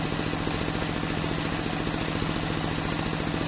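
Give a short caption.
A homemade engine-driven circular saw bench ripping a timber plank, with a steady high hiss of the blade in the wood.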